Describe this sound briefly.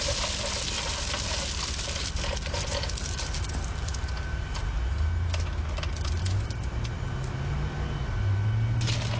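Gravel pouring out of the tailgate of an aluminum East end-dump trailer.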